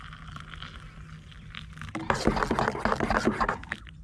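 Hot water poured from a stainless steel saucepan into a metal mug, a steady trickling hiss. About two seconds in, a metal spoon stirs the drink briskly, scraping and clinking against the mug's sides; this is louder and lasts about two seconds.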